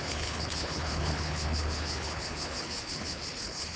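Insects chirping in a fast, even, steady pulse, like crickets in summer grass, with a low hum underneath. A sharp light click comes just under a second in.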